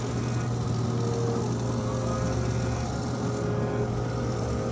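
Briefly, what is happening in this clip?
Crawler bulldozer's diesel engine running steadily with a constant low hum.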